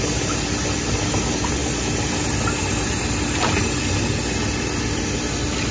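Kitchen tap running steadily into the sink while chitterlings are washed, with one sharp click about three and a half seconds in.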